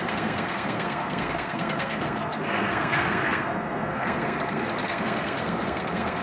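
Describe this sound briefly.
Fully automatic chain link fence making machine running: a steady, dense mechanical clatter as it weaves wire into diamond mesh.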